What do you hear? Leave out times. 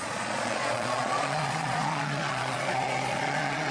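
UAZ Patriot SUV engine held at high revs while its wheels spin and churn through marsh mud, the vehicle straining to push through.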